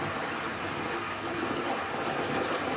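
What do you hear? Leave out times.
Water from a hose running and splashing into a grooming tub as a cat is rinsed.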